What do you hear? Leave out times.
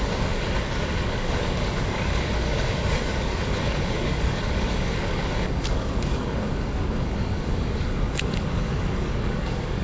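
Steady low rumbling outdoor noise.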